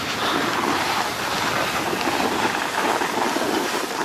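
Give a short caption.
Skis sliding over snow, a steady rushing hiss, with wind noise on the microphone.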